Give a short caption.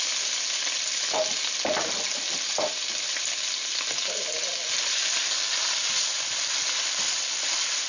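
Flaked, boiled saltfish frying in hot oil in a nonstick pan: a steady loud sizzle as it is stirred with a spatula, with a few brief knocks along the way.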